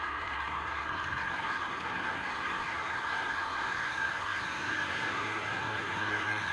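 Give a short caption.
Motorcycle under way at road speed.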